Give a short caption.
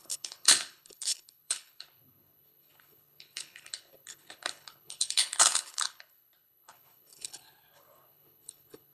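Crinkling and tearing of a Kinder Joy egg's foil wrapper and peel-off foil lid, mixed with small clicks and rustles of the plastic egg halves being handled. It comes in irregular bursts.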